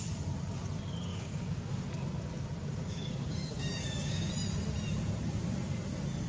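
Steady low rumble of background traffic, with a short high-pitched call partway through.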